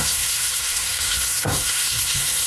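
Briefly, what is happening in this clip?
Minced meat and chopped onions sizzling in a frying pan, a steady high hiss.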